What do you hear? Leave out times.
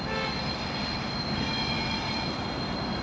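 Irish Rail 071 class diesel locomotive (EMD JT22CW, V12 two-stroke engine) rumbling as it approaches slowly round a curve, with a steady high-pitched squeal from the wheels against the rails.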